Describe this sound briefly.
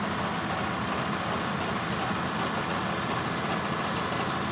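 New Holland 8070 combine harvester running steadily under load, its engine and threshing machinery making a continuous dense drone.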